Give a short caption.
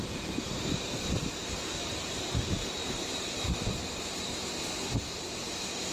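Jet aircraft engines running with a steady rush and a faint high whine, over irregular low thumps.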